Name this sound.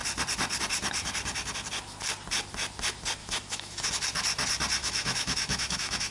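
pencil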